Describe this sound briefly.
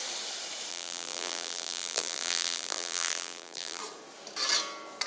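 Water poured from a steel pot into a kadai of hot frying masala.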